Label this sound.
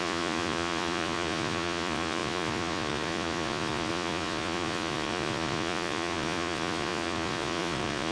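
car engine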